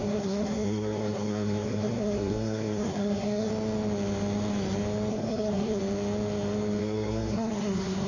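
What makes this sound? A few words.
quadcopter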